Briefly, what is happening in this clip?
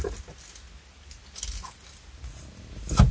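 Hands fitting a plastic headrest-mount bracket onto a car seat's headrest posts: a string of irregular plastic clicks and knocks with short spells of scraping.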